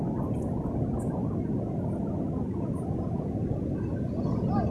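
Beach ambience: a steady low rumble of surf and wind, with no distinct events.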